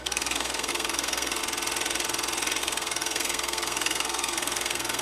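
A machine running with a steady, fast, even clatter. It starts with a click, builds up within a moment, and stops with a click near the end.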